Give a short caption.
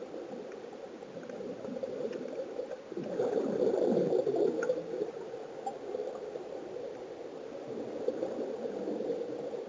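Muffled underwater bubbling and gurgling, air escaping in bubbles from sea-walker diving helmets.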